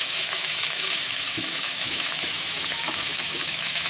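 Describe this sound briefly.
Chopped chicken, cabbage and onion sizzling in oil in a steel wok while a metal spatula stirs and scrapes them.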